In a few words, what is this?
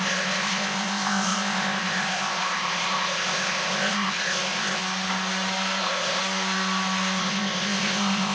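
sander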